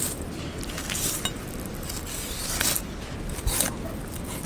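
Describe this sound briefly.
Long knife filleting a halibut: short scraping, zipping strokes of the blade along the bones and through the flesh.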